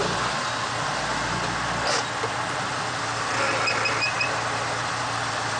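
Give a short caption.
GMC 4x4 truck's engine idling steadily.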